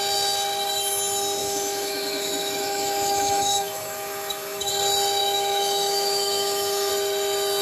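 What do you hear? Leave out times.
CNC router spindle running with a steady whine as its bit mills a wooden panel.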